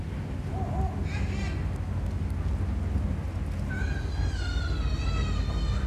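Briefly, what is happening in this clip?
A child's high-pitched calls.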